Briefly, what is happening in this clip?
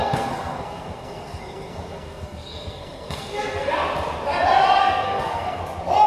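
Volleyball rally: several sharp slaps of hands and arms on the ball, with players shouting to each other.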